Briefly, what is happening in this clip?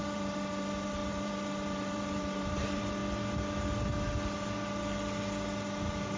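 Hydraulic sausage stuffer's pump motor running with a steady hum as sausage meat is pushed out through the nozzle into the casing.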